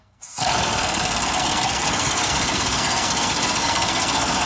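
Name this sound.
impact wrench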